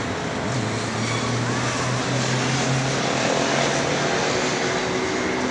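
A steady low engine drone over the general noise of city traffic, swelling slightly toward the middle.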